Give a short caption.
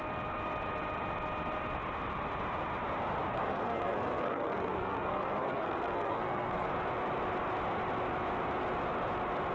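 Electric motor and propeller whine of a Ritewing Hardcore 44 flying wing, recorded through a distorted FPV DVR audio feed under heavy hiss.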